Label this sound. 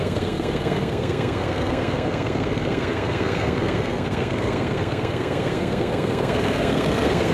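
vehicle engine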